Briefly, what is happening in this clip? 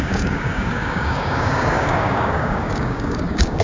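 Wind buffeting the microphone and road rumble from a scooter moving at speed, with scattered clicks and knocks.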